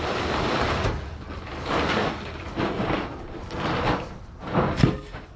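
A plastic tarp rustling and crinkling as it is pulled out over a stack of square hay bales. The sound comes in several long swells, with one sharp crack about four and a half seconds in.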